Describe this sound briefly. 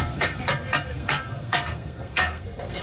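Metal spatulas clacking and scraping on a large flat tawa griddle as fish katakat is chopped and tossed, over a steady sizzle.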